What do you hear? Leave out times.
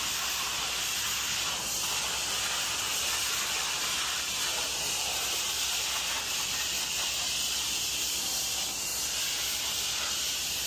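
Steady, even hiss of road and wind noise inside a moving semi truck's cab, with no distinct knocks or changes.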